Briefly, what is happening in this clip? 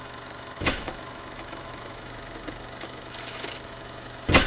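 Steady background hum, like room tone, with a few scattered knocks and clicks.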